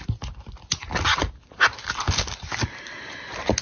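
Clear plastic sleeves of sticker sheets crinkling and rustling as they are handled, with many small irregular clicks and taps.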